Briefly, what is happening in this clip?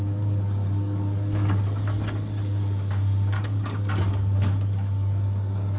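JCB JS 235 HD tracked excavator heard from inside its cab: the diesel engine runs with a steady low hum, and the hydraulics add whining tones that come and go as the boom and bucket move. Scraping knocks from the bucket working the sand break in now and then.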